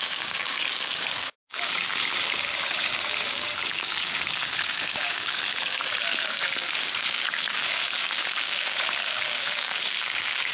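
Fish frying in hot oil in a pot: a steady, dense sizzle and crackle of many tiny pops. The sound cuts out for a moment about one and a half seconds in.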